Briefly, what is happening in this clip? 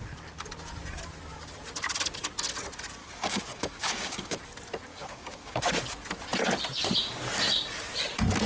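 Trowel scraping and knocking against a plastic mortar tub as the last of the mortar is scooped out, in scattered short scrapes and clicks.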